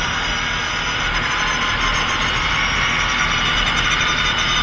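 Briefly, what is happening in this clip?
Kawasaki Prairie ATV engine running steadily while under way, its pitch drifting gently up and down.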